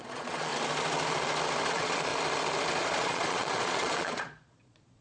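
Brother serger (overlock machine) stitching fabric: it speeds up over about half a second, runs steadily at full speed for about four seconds, then stops. It stands on an anti-vibration mat on a table that is vibrating a lot.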